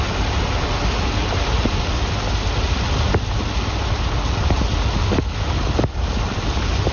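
Car driving on a rain-soaked road in heavy rain: steady, loud road and wind noise with tyres hissing on the wet pavement, and a few light ticks.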